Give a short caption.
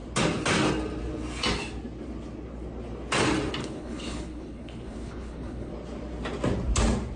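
Cake pans set down on the wire racks of an open oven, a few separate clinks and knocks.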